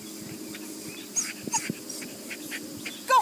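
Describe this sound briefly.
Small dog giving short, high-pitched yips.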